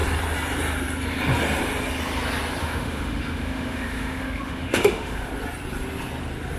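An engine running steadily with a low hum. A sharp click or knock comes about four and a half seconds in.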